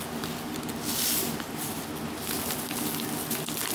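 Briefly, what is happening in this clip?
Thin plastic bags crinkling and crackling as they are squeezed and shaken out, in irregular bursts, over a steady low hum.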